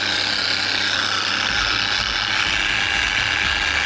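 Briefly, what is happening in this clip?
Electric eccentric (dual-action) polishing machine running against a scooter's painted bodywork: a steady, high whine that shifts slightly in pitch a couple of times.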